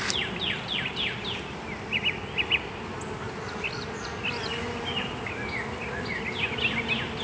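Honeybees buzzing over an open hive, a steady low hum. Short high chirps are scattered over it, the loudest a little over halfway through the first half.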